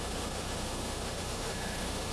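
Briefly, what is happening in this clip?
Automatic car wash spraying water and foam over the car, heard from inside the cabin as a steady rushing noise. A thin high whine from the wash machinery holds steady.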